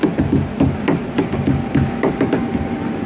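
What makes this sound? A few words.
knocking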